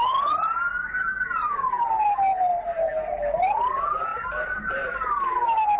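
Fire truck siren on a slow wail, its pitch rising and falling about every four seconds.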